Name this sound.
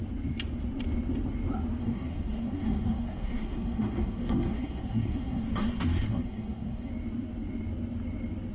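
room hum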